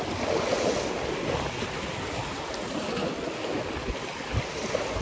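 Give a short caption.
Small sea waves washing and breaking over shallow shoreline boulders, with wind buffeting the microphone.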